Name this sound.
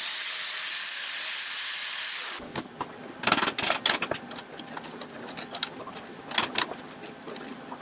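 angle grinder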